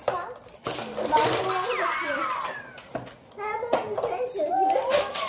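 Children's voices talking and exclaiming, with paper leaflets rustling and a few light knocks as a cardboard box and papers are handled.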